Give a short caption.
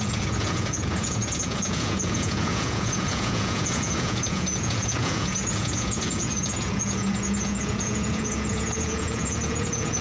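Bus engine and road noise heard from inside the cabin of a moving bus: a steady rumble with a faint high whine running over it.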